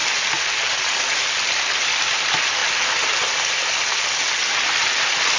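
Cornmeal-coated ocean perch fillets deep-frying in hot oil in a large pot: a steady sizzle of the bubbling oil.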